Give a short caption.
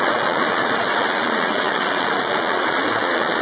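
Creek water rushing through a narrow sandstone gorge: a steady, even rush.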